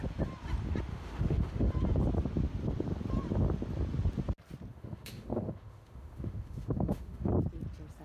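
Outdoor handheld phone recording: wind buffeting the microphone with indistinct voices of people around, then an abrupt drop in level about halfway through, followed by a few scattered thumps.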